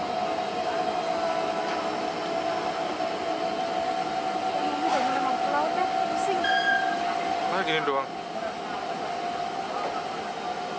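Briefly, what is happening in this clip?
Star Ferry's machinery running with a steady whine on board as the ferry comes alongside the pier.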